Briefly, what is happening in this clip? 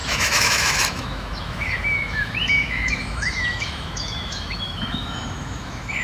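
Birds chirping now and then over a steady outdoor background.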